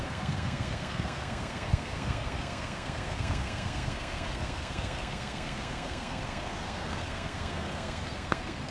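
Small rain-fed woodland creek running in a steady, even rush of water, with light rain about.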